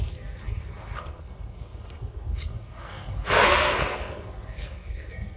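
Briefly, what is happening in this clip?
A few faint sharp clicks.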